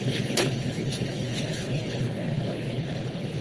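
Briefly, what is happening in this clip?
Low rumbling handling noise on a microphone.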